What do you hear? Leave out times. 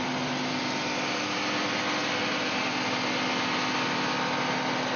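Vangroenweghe FG 650 wide-belt calibrating sander running: its motors and sanding belts give a loud, steady hum with a few held tones over a broad hiss.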